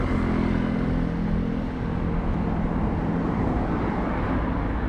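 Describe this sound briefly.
Cars passing on a two-lane road, heard from a bicycle's handlebar camera: engine hum builds and fades several times over a steady low rumble.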